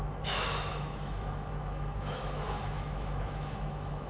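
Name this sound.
breathing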